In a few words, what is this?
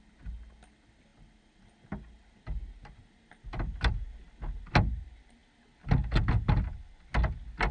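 underwater knocking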